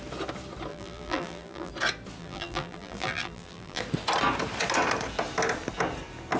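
1/4-inch nut driver backing out the timer's mounting screws in a washer's sheet-metal console: a string of sharp clicks and metallic rattles, busiest a little past halfway.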